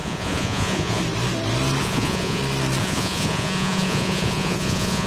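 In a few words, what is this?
engine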